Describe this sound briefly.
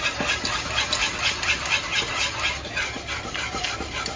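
Wire whisk beating a creamy cheese sauce in a saucepan.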